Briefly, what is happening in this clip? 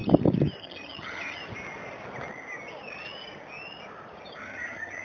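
Birds singing, several short chirping and warbling phrases overlapping, over a soft outdoor hiss.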